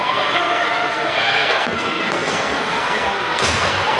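Ice hockey game sounds in a rink: voices of players and spectators calling out over the ice, with three sharp knocks of sticks and puck against the ice and boards, two just after halfway and one near the end.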